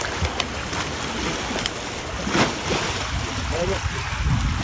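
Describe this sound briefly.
Small waves washing against concrete steps, with wind on the microphone and a few sharp knocks.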